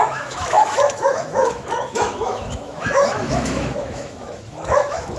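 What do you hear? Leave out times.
Many shelter dogs barking and yipping at once in an overlapping chorus.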